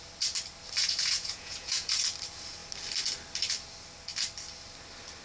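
Light, irregular clicks and scrapes of small hand-held parts being handled and fitted on a work mat, about a dozen faint ticks spread out unevenly.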